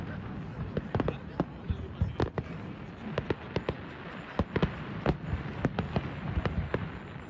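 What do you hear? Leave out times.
Fireworks display going off.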